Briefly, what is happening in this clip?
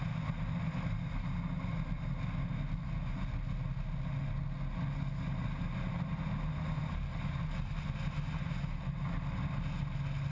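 Motorcycle riding at a steady road speed: a continuous rush of wind across the bike-mounted microphone, with the engine's drone underneath.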